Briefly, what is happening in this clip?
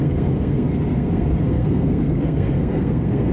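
Steady low rumble of an Airbus A320 passenger cabin in flight, engine and airflow noise heard at a window seat over the wing while the airliner descends toward landing.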